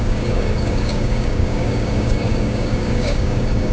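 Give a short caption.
Steady hum of a motor or appliance with several fixed tones, unchanging throughout, with a few faint sharp clicks over it.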